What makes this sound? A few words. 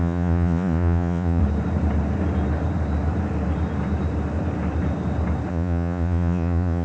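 freight train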